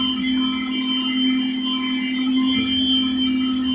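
A steady electrical hum made of several fixed tones, low and high together, unchanging throughout, with no distinct handling sounds standing out.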